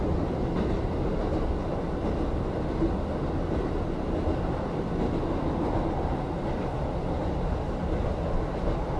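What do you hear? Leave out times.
KiHa 40 diesel railcar running, heard from on board.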